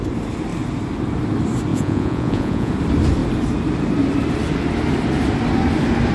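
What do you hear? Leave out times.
Montreal Metro Azur (MPM-10) train.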